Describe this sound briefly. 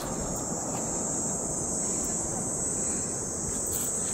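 Crickets trilling.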